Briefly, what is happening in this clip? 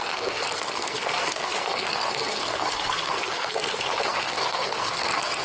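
Shallow rocky stream running over and around rocks, a steady, even trickle and babble of water.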